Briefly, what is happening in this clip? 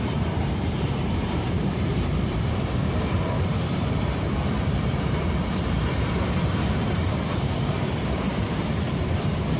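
Freight train's rock hopper cars rolling past, a loud steady run of steel wheels on the rails.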